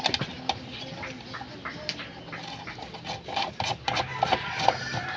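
Scattered small clicks and taps as speaker wire is fitted into an amplifier's plastic screw-down binding-post terminals and the terminal caps are turned.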